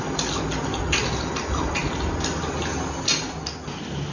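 Cutlery clinking and tapping against plates during a meal, a handful of short, scattered clicks over a low steady hum. Near the end a louder low hum swells in.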